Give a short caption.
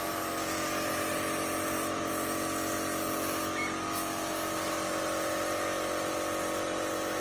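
Automatic pattern sewing machine with a laser cutting head running continuously: a steady mechanical drone made of several held tones.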